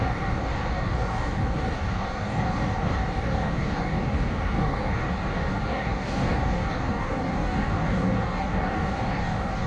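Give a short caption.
Steady wind rush on a ride-mounted GoPro's microphone while riding at speed, with a steady whine from the moving vehicle underneath and a few faint ticks.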